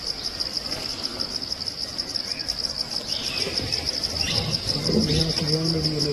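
Forest insects chirring steadily, a high, rapidly pulsing drone.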